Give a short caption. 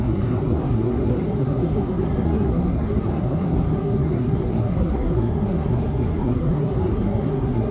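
Steady cabin noise of an Airbus A350-900 at cruise: a constant low rush of airflow and engine hum.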